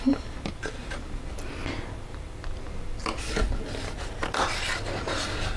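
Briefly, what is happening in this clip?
Handheld 1/8-inch hole punch snapping through cardstock: a few soft clicks.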